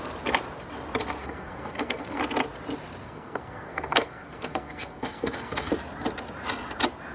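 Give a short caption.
Metal pole and mounting hardware being handled and fastened by hand: irregular metallic clicks, knocks and scraping, with a few sharper knocks among them.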